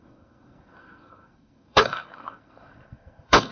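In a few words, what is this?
shotgun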